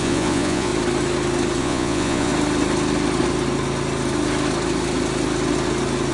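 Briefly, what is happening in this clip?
Gasoline engine of a portable band sawmill running steadily at working speed while the saw head is pushed along a log, cutting a thick plank.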